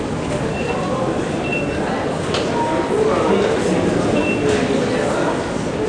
Train station - ambiance - quiet french walla - line for tickets
Early morning in a train station.
Waiting in a line for sanning tickets and access the train platform.
French walla.
people, scan, ambiance, walla, crowd, train, city, atmosphere, field-recording, departure, station, platform, ambient, rail, french, ambience